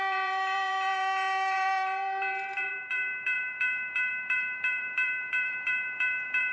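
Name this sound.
train horn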